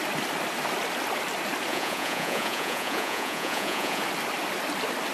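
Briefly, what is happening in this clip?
Small, shallow stream running over stones, a steady rush of water.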